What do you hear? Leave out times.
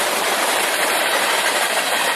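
A train's cars rolling past close by: a steady, loud rush of wheel-on-rail noise.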